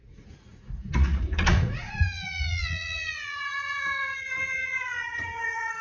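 Two knocks about half a second apart, then an alarmed cat lets out one long yowl of about four seconds, its pitch slowly falling.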